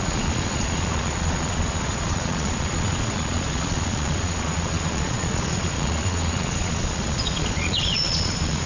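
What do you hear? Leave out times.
Insects droning steadily in one high, even tone.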